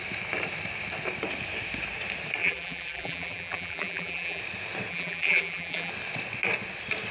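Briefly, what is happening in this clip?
Semolina pakoras deep-frying in hot refined oil, being fried until crisp: a steady sizzle with scattered pops and crackles.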